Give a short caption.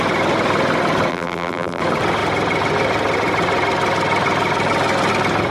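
An engine running steadily at idle.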